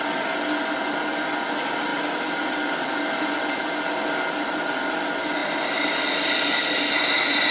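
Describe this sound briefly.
Bench grinder running with a steady whine while a steel part is ground against the wheel.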